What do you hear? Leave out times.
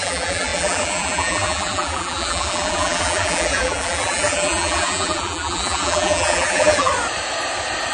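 Handheld electric paint spray gun running steadily, its motor whine dipping slightly in pitch now and then as paint is sprayed.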